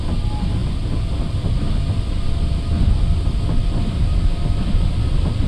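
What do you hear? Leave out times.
Running sound heard inside an Osaka Monorail straddle-beam monorail car: a steady, loud rumble of its rubber tyres on the concrete track beam.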